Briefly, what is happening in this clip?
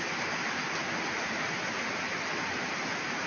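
Heavy tropical rain pouring down steadily: an even, unbroken hiss of water falling on plants, pots and paving.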